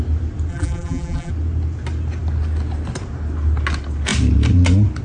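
Light clicks and taps from a CD digipack being handled, with two sharper clicks near the end, over a low steady hum.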